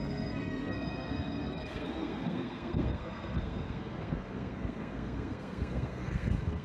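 Paris tram pulling away from the stop: a low rumble of wheels on rails with the thin high whine of its electric traction motors, slowly fading as it moves off. A couple of short knocks are heard about two and a half seconds in and near the end.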